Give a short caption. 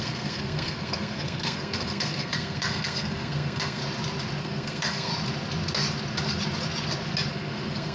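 Egg and chopped greens sizzling in a wok over a gas flame, stirred with a metal spatula that scrapes and clicks against the wok now and then.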